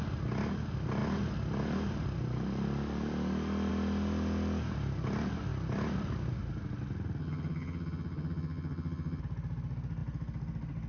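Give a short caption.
Yamaha Majesty 155S scooter's single-cylinder engine running through an aftermarket MACMRD muffler, idling between repeated throttle blips.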